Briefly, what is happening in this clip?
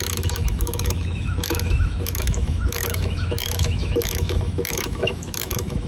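A 9/16 ratcheting wrench clicking in short runs of strokes as bolts are backed out of a wooden mailbox mounting board.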